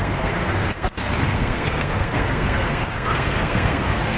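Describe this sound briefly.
Steady noise of a garment factory floor.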